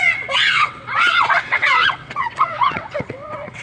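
Children's excited, high-pitched voices and shouts, loudest in a long call at the start and growing fainter toward the end.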